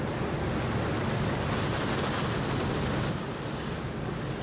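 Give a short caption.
Steady wind and rushing water noise on a moving ferry's deck, with wind buffeting the microphone. It builds slightly.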